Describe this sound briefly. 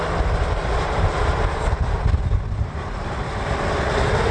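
Deutz-Allis 9170 tractor diesel engines working under load.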